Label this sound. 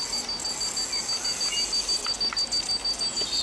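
RC car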